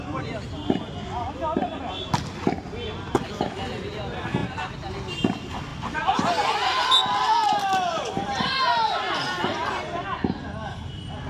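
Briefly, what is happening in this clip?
Volleyball being struck by hands during a rally.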